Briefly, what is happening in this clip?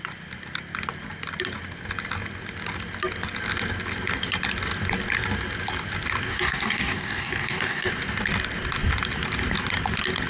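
Raindrops tapping close to the microphone in rapid, irregular ticks, over a faint low rumble.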